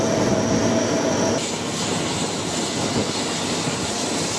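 C-130 Hercules cargo plane running on the flight line: a steady rushing engine noise with a high whine. The sound changes abruptly about one and a half seconds in.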